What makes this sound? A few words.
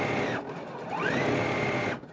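sewing machine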